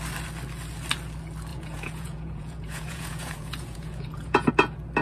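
A person chewing a mouthful of food with the mouth closed, over a steady low hum. There is a faint click about a second in, and a few quick sharp clicks close together near the end.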